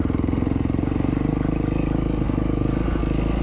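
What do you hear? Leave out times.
A 2012 Yamaha WR450F's single-cylinder four-stroke engine running steadily at low revs as the dirt bike cruises along a dirt track.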